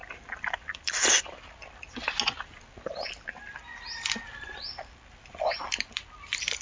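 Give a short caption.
Close-miked mouth sounds of a man chewing braised pork leg, with wet smacks and clicks throughout.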